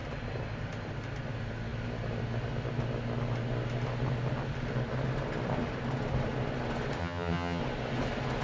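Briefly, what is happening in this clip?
Tram running along its track, heard from the driver's cab: a steady low hum under the rushing noise of wheels on rails.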